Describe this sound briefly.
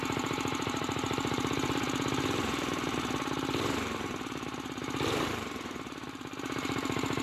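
Built Predator 212cc single-cylinder four-stroke engine on a custom minibike, running steadily with a rapid, even chugging from its exhaust.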